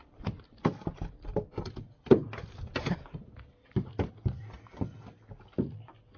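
Irregular knocks and thumps against a fiberglass boat deck, a dozen or so uneven hits, some sharp and loud.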